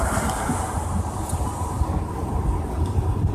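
Low, steady rumble of a car's engine and tyres heard from inside the cabin as it moves slowly through traffic.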